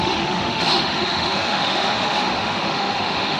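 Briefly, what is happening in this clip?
A vehicle driving slowly over a rough dirt track: its engine running under the steady rattle and knocking of the body and suspension over the bumps.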